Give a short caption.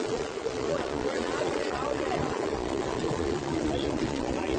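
Tornado winds and heavy rain rushing steadily, buffeting the microphone, with faint voices now and then.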